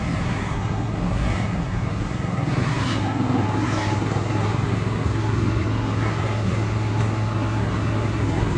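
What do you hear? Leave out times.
Concrete mixer truck's diesel engine running steadily at raised revs.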